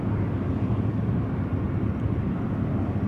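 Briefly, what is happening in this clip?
Steady low rumble of wind on the microphone, even throughout with no distinct events.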